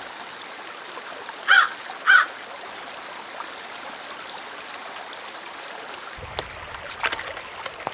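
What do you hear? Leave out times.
Shallow mountain creek running steadily over rocks. Loud short sharp sounds cut through it several times.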